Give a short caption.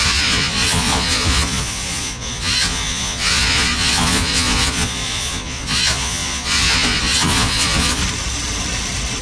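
Lego Mindstorms Rubik's cube solver at work.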